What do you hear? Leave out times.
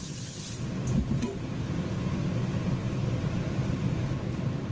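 A steady low hum of a running machine throughout, with plastic bag rustling and a few knocks of a knife on a bamboo cutting board as frozen young jackfruit is cut.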